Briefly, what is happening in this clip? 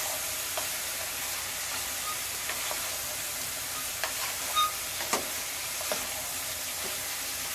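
Sliced bitter melon and ground beef sizzling steadily in a frying pan while a wooden spatula stirs them, knocking against the pan in a dozen or so light, irregular clicks.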